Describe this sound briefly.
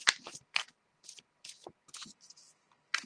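A tarot deck (Osho Zen Tarot) being shuffled by hand.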